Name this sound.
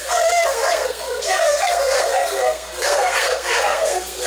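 dogs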